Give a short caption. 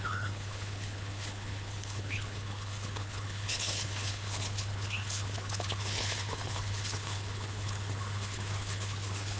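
Young kittens stirring: soft scattered rustling and scratching with a few brief, faint high squeaks, over a steady low hum.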